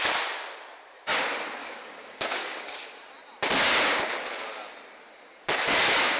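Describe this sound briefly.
Fireworks exploding.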